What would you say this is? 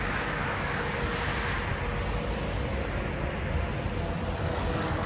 Sound effects > Vehicles
Sun Dec 21 2025
car, highway, road